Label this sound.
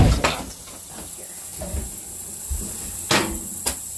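oven door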